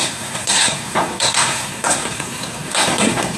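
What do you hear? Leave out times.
Fried fish pieces being stirred and tossed through thick sauce in a metal pan.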